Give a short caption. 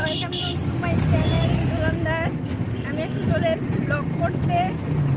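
A woman talking over the steady rumble and road noise of a moving rickshaw, heard from inside its cab.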